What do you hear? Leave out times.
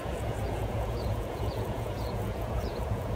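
Countryside ambience.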